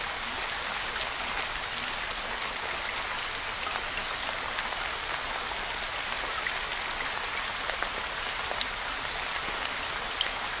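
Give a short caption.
Steady rain: a dense even patter with many small scattered drop ticks.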